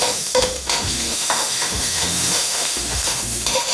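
Melted butter sizzling in a hot wok while a steel wok ladle stirs and scrapes against the pan, with scattered sharp clicks of metal on metal.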